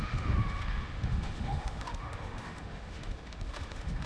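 Footsteps and handling rumble from a handheld camera carried at walking pace, with faint voices in the distance.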